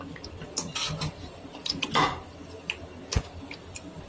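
Thick masala gravy cooking in a non-stick pot, giving scattered light clicks and pops, with a louder knock about two seconds in and another, duller one near the end.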